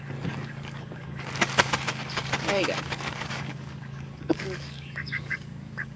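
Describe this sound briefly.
Ducks quacking in short calls.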